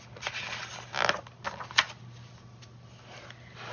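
A picture book's paper pages being handled and turned: a few soft rustles and one sharp flick about two seconds in.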